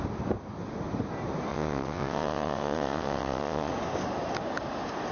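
Ocean surf breaking and washing up the beach in a steady rush, with wind rumbling over the microphone. A few light clicks come about two-thirds of the way through.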